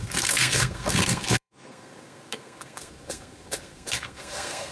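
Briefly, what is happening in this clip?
Hands squishing, stretching and pressing slime: dense sticky crackles, clicks and pops.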